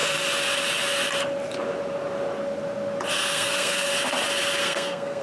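Two hissing draws through an EHPro Plume Veil rebuildable dripping atomizer with 24-gauge Kanthal coils, fired on a mechanical mod: air rushing through the airflow holes over the hot, wet coils. The first draw ends about a second in, the second runs from about three to four and a half seconds in.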